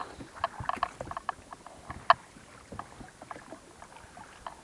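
Oars working in the oarlocks of an inflatable rowing boat: a string of short clicks and knocks, the loudest a little past two seconds in, growing quieter toward the end.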